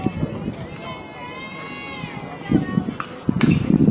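People's voices calling and shouting across a softball field, loud at first. A quieter lull follows with faint distant calls, then louder shouting picks up again near the end.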